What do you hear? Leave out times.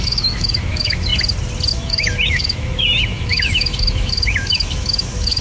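Nature ambience of insects chirring in a rapid, even pulse, with many short bird calls over it and a low rumble underneath.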